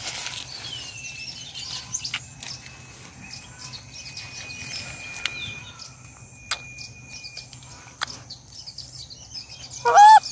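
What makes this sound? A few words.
animal call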